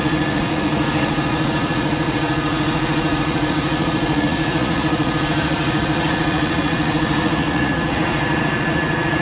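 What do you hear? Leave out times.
PROMIL CNC vertical machining center running.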